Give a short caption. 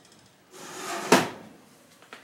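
Round metal cake pans being set into an oven.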